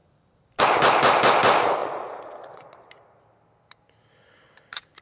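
Sig P320 XCompact 9mm pistol firing a rapid string of about six shots in roughly a second, with a long echo fading away after. A few light clicks follow near the end.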